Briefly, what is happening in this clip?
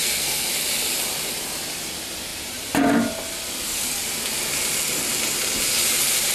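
Minced beef sizzling as it fries in hot non-stick pans, stirred and broken up with a spatula.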